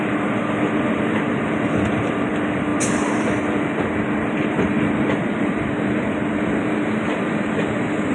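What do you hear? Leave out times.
The Andaman Express's passenger coaches rolling past a station platform: a loud, steady rumble and rattle of wheels on the rails.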